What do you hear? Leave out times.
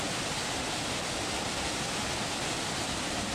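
Steady rushing of a fast-flowing, murky jungle river.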